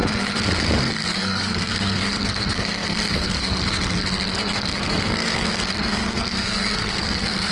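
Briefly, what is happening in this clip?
SK450 quadcopter's brushless electric motors and propellers buzzing steadily, their pitch wavering a little with throttle, heard through the onboard camera's microphone.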